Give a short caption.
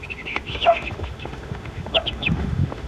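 A flock of Muscovy ducklings peeping: many short, high chirps all the time.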